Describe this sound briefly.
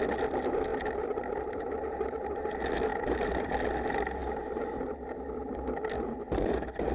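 Engineless soapbox car rolling down an asphalt course: the wheels' rolling rumble and the body's rattle build up as it gathers speed.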